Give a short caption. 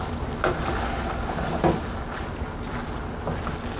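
A wooden spoon stirring thick, wet risotto with beans in a stainless steel pot, working in stock: soft, wet scraping.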